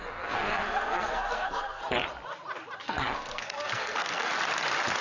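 Audience bursting into laughter all at once, with applause starting about halfway through and building.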